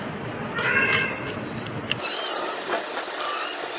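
A metal spoon scraping and clicking through crumbly, hard-set fudge in a paper-lined box. An animal calls about half a second in, followed by several short, high, arching calls in the second half.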